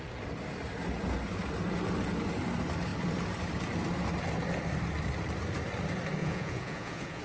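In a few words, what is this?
toy train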